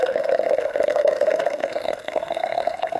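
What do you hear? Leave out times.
Liquid pouring.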